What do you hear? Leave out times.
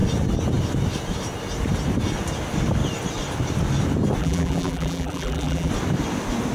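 Outdoor ambience picked up by a walked handheld camera.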